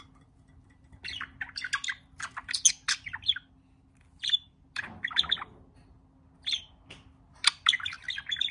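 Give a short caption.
Budgerigar chirping and chattering in short bursts of rapid high notes, with pauses between bursts.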